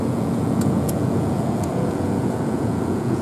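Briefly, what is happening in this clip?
Steady background noise inside a convenience store: a dense, even hum with a few short faint tones mixed in.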